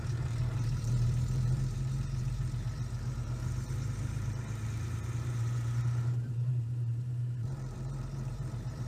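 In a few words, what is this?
engine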